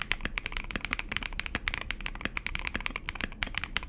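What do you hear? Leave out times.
Continuous fast typing on an Akko ACR Pro 75 mechanical keyboard with lubed Tescee Ice Candy linear switches, a polycarbonate plate, tempest tape and clear ASA keycaps.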